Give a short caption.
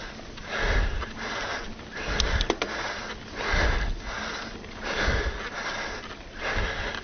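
Cross-country mountain bike rolling fast over a dirt singletrack.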